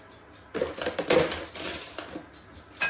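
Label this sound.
salad spinner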